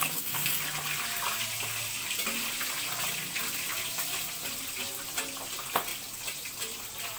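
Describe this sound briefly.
Catfish pieces deep-frying in hot oil in a pan: a steady sizzling hiss with fine crackling.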